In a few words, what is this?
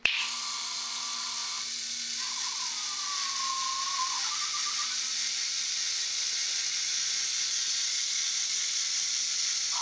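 toy motor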